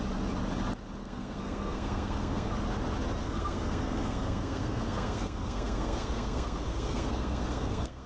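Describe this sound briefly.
Mercedes-Benz OF-1721L BlueTec 5 city bus running in traffic, with engine and road noise heard from on board; the engine note shifts in pitch as the bus changes speed.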